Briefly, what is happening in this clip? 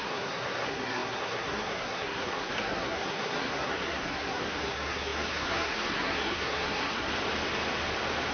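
Steady loud rush of a muddy river in flood, swollen by typhoon rain.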